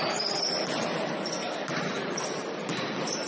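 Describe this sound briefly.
A basketball bouncing on a court.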